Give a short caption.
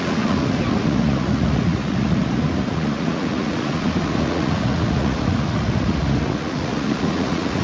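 Small sea waves breaking and washing up a flat sandy beach: a steady rush of surf.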